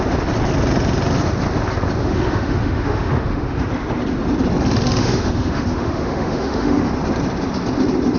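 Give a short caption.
Go-kart engine at close range on the kart itself, running hard around a circuit, its pitch falling and climbing back as the throttle comes off and on through the corners.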